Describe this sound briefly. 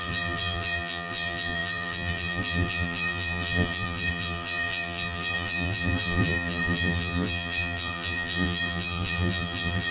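Griswold mechanical level-crossing bells ringing continuously in rapid, even strokes: the crossing has activated to warn of an approaching train.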